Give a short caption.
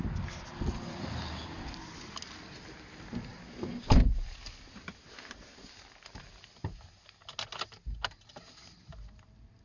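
Handling and movement noises inside a parked car: rumbling and dull thumps.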